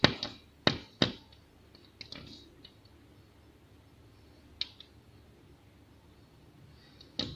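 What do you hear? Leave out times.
A bulbul striking the window glass with its beak, making sharp taps.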